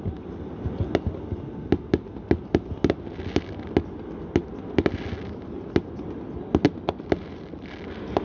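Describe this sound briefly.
Fireworks display.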